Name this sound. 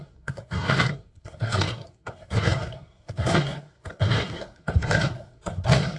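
blender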